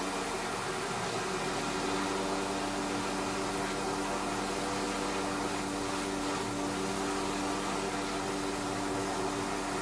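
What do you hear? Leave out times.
Light turbine helicopter of the Hughes/MD 500 type running on the ground with its main and tail rotors turning, a steady drone of engine and rotor tones.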